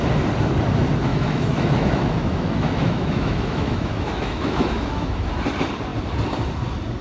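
Electric train pulling out past the platform, its wheels clicking over rail joints and points, fading near the end as the last car goes by.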